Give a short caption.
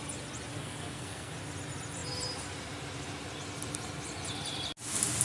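Distant city ambience: a low steady traffic rumble with birds chirping now and then.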